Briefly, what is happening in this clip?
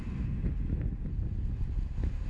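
Wind rushing over a paraglider pilot's GoPro microphone in flight: a loud, low rumble that rises and falls in gusts.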